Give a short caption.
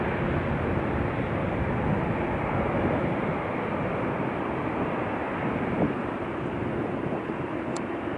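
Jet engines of an Airbus A321 airliner.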